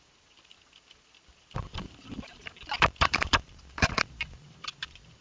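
A quick run of clicks, knocks and low thumps from the camera being handled and tilted, bunched from about two to four seconds in, with a few fainter ticks after.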